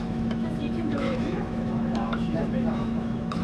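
Noodles being slurped and eaten fast, with a spoon and chopsticks clicking and scraping against ceramic bowls, over a steady low hum.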